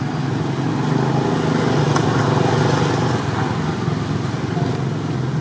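Steady low rumble of motor traffic, a little louder in the middle, with a couple of faint clicks at the start.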